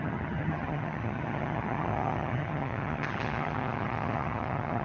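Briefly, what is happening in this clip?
Road traffic passing under a concrete highway overpass: a steady wash of tyre and engine noise.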